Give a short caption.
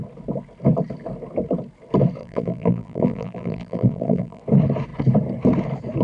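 Sit-on-top kayak being paddled through choppy water: paddle blades dipping and water splashing and slapping against the hull in an uneven, continuous rhythm.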